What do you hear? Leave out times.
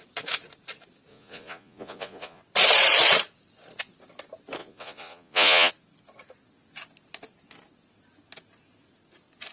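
Hands handling and turning over a plastic toy coin bank: scattered clicks and taps of plastic, with a few louder scraping bursts.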